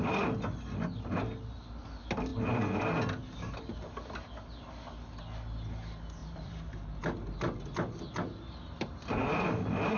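Dodge D300's slant-six engine turning over and firing in short bursts with a steady whine in each, on a battery running a bit flat. Between the bursts, a few sharp clicks about seven seconds in.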